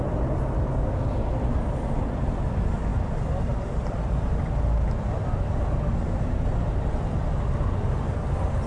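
Steady low rumble of road and traffic noise from a vehicle driving through city streets.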